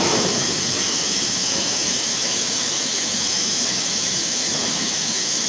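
A loud, steady hiss with no crackle or rhythm.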